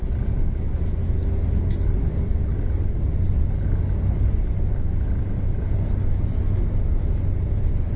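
Steady low rumble of a moving road vehicle heard from inside the cabin: engine and tyre noise running evenly, with no change in pace.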